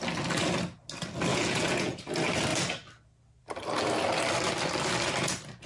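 Wooden toy trains being pushed along wooden track, their wheels rattling over the rails in several runs with a short gap a little past the middle.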